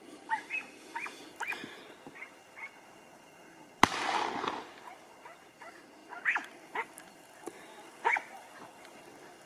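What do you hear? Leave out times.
Podenco hounds yelping.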